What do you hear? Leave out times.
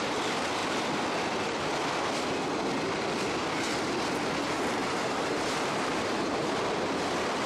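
Long freight train of enclosed autorack cars rolling past at close range: a steady, loud rolling noise of steel wheels on the rails.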